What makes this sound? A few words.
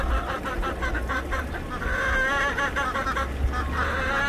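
duck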